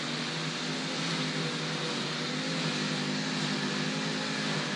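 Steady machine hum with a soft, even hiss, like a fan running.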